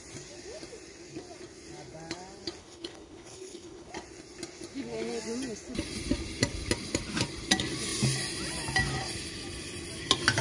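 A metal teaspoon stirring tea in a glass tumbler, clinking against the glass in a run of sharp ticks from about halfway on, over a steady hiss.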